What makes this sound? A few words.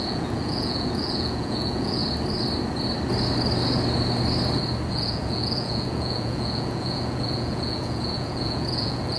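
cricket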